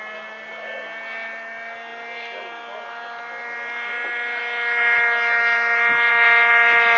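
Radio-controlled model airplane making a low pass: a steady, high-pitched engine-and-propeller drone grows louder as it approaches, then drops in pitch near the end as it goes by.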